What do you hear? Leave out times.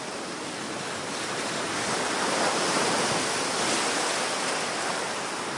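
Ocean surf.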